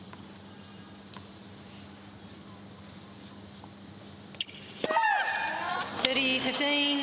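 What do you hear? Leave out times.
Hushed tennis arena with a few faint ball bounces.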